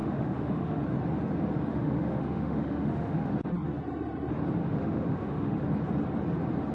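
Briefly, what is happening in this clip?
Steady low drone of jet airliner cabin noise.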